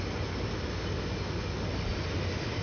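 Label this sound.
background noise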